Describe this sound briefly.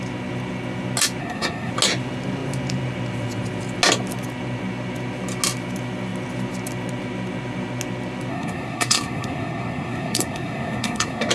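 Parts of a disassembled Makita M693D 12V impact driver being handled: irregular sharp clicks and clinks of the metal motor, hammer-case ring and plastic switch and housing knocking together and being set down.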